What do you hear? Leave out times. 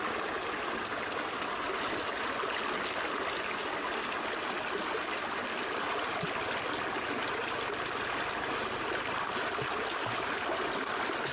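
Shallow stream running over rocks: a steady burbling rush of water.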